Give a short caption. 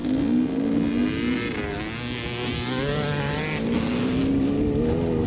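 On-board sound of a KTM EXC enduro motorcycle's engine riding under way, its revs rising and falling with throttle and gear changes, over a steady rush of wind on the microphone.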